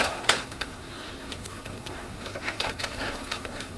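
Scattered light clicks and rustling of hands handling SATA and power cables and plastic parts inside a computer case.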